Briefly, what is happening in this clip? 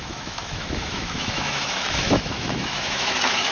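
Ford Mustang convertible's engine revving up and down while its tyres spin on a dirt lot doing donuts, with dirt and gravel spraying and wind on the microphone.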